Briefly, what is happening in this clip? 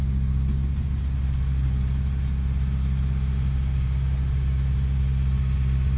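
1988 Caterpillar D4C bulldozer's diesel engine running steadily under load.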